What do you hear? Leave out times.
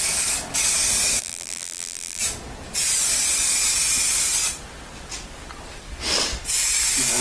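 Aerosol spray paint can hissing in long passes, with brief gaps each time the nozzle is let go, as a coat of paint goes onto an engine oil pan.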